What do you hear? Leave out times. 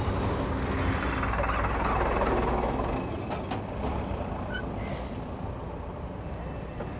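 A heavy truck driving past close by.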